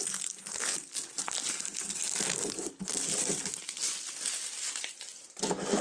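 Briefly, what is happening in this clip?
Plastic shrink-wrap being torn and crinkled off a metal trading-card tin, in irregular bursts of rustling.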